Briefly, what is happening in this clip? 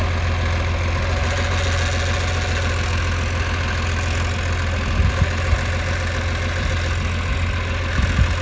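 Farm tractor engine running steadily with a low drone as the tractor drives along carrying a round hay bale on its front loader.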